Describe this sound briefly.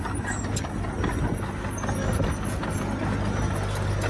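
Heavy diesel earthmoving machinery, a bulldozer and dump trucks, running with a steady low engine drone and several louder surges as they work soil.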